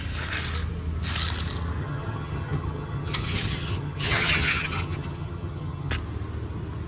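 Rustling and scraping handling noises in about six short bursts, the longest about four seconds in, over a low steady hum.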